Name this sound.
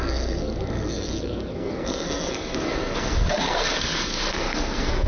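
landing net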